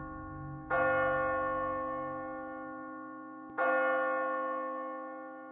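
A bell tolls twice, about a second in and again about three seconds later, each stroke ringing on and slowly fading.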